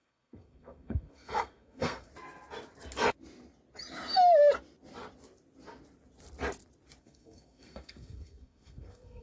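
Doberman giving one short whine that falls in pitch, about halfway through. Around it are several knocks close to the microphone as the dog's muzzle bumps the phone.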